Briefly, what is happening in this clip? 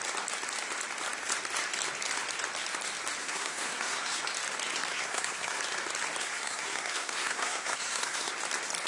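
Concert audience applauding steadily, a dense patter of many hands clapping.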